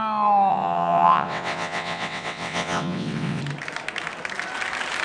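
A man's voice imitating an aeroplane with a long falling drone, ending about a second in. Then a studio audience applauds.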